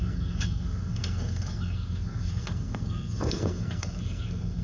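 Scattered light clicks and a sharp knock about three and a half seconds in, followed quickly by a smaller one, as a metal hunting saddle platform and climbing sticks are handled and strapped together, heard sped up. A low steady hum sits underneath.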